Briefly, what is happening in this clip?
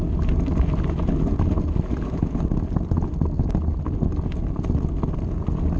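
Mountain bike rolling along a gravel track: a steady rumble of tyres on loose stones, with frequent sharp clicks and rattles from the bike over the bumps, and wind buffeting the microphone.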